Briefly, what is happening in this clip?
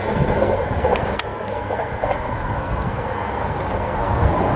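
East Coast InterCity 225 set (Class 91 electric with Mk4 coaches), driving van trailer leading, approaching: a steady rumble of wheels on rail that builds slowly.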